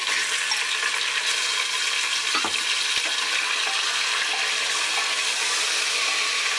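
Mutton pieces sizzling in hot oil with sliced onions in a pressure cooker, turned with a wooden spatula: a steady sizzle with a few light knocks of the spatula against the pot.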